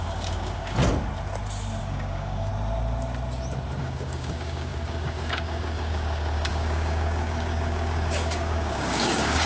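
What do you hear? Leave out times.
Dump truck engine running steadily while the raised bed tips out a load of gravel.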